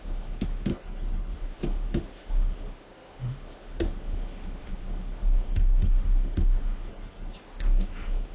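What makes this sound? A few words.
stylus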